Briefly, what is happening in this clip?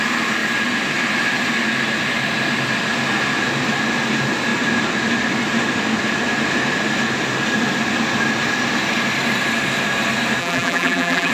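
Horizontal band sawmill running steadily as its blade cuts through a large log: an even mechanical rush with a steady high whine held throughout.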